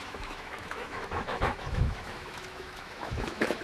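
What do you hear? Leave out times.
Water trickling and lapping at a pond's edge, with small splashes and clicks as two dogs drink and step about on the stone rim, and a couple of low thumps.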